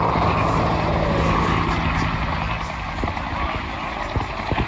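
A vehicle engine running with a steady hum, fading away about one and a half seconds in; a few faint clicks follow.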